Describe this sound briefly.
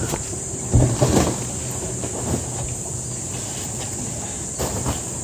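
Steady high-pitched insect buzzing.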